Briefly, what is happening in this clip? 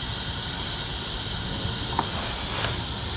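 Nitrogen hissing steadily from the cylinder through the regulator and gauge manifold into a heat pump's refrigerant lines, pressurising them for a leak test after a solder repair.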